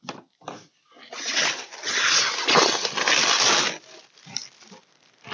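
Thin plastic protective film crinkling and rustling as it is peeled off a polycarbonate rear windshield and bunched up by hand. It goes in a few short crackles, then a long stretch of a couple of seconds, then a shorter one near the end.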